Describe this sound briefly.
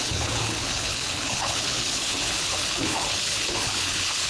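Cabbage and onion stir-fry sizzling steadily in a non-stick frying pan while a spatula stirs it, with a few sharp knocks of the spatula against the pan.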